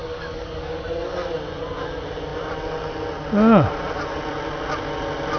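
Steady buzz of a small quadcopter's electric motors and propellers hovering overhead, with a flock of geese honking faintly from time to time.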